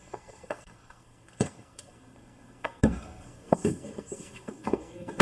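Wooden kickboard board and wiring being handled and fitted under a cabinet: a few sharp knocks, with heavier thumps about two and a half seconds in and again near the end.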